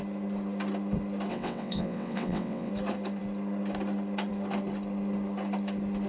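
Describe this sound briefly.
Hotpoint Aquarius WML540 washing machine on its final rinse: water runs in while the drum turns the wet load, with a steady low hum.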